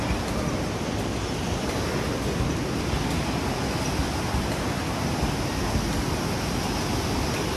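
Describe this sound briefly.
Steady rushing of a rocky mountain river's rapids, an even wash of water noise that holds without a break.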